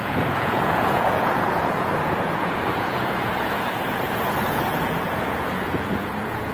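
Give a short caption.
Street traffic.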